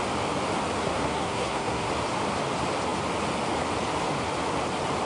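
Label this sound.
creek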